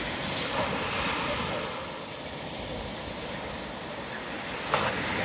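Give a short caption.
Surf.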